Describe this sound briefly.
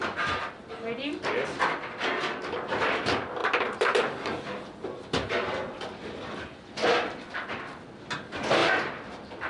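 Foosball table in play: irregular sharp clacks and knocks as the figures on the steel rods strike the ball and the ball and rods bang against the table.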